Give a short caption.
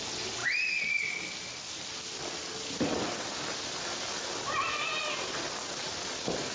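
Steady rain falling on paving, a constant hiss.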